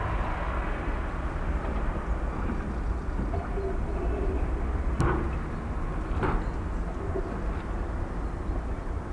maribor hillside panorama
the sounds of a city under construction reverberate around the valley and are recorded from the top of one of the hills that overlook it
22 November, ~12:00